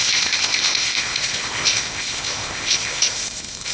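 Acrylic paint being stirred in a small plastic cup: a run of quick wet clicks, dense at first, then thinning out and stopping about two and a half seconds in.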